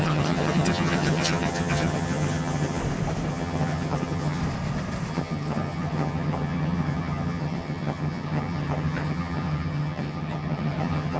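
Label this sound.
steam locomotive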